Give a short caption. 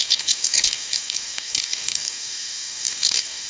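Irregular bursts of sharp clicks and snips from small hand tools worked on wire, a wire stripper clamping and cutting, mixed with light ticks of metal parts being handled.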